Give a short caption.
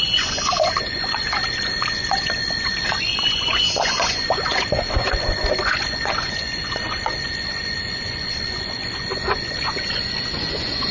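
Water swishing and splashing in a gold pan as it is swirled and dipped in a shallow stream, washing off the light sand to leave black sand and gold flakes.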